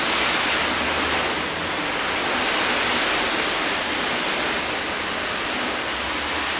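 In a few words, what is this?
ambient noise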